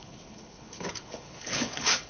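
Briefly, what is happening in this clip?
Small metal parts and hand tools clinking and tapping at a steel bench vise as a thin metal bracket is handled and set in the jaws.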